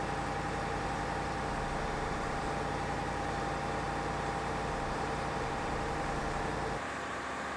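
Heavy machinery engines running steadily, a hum of several held tones, switching abruptly about six and a half seconds in to a quieter, rougher hum.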